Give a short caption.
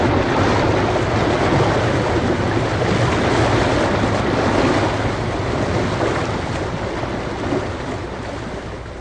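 Ocean surf washing onto a sandy beach.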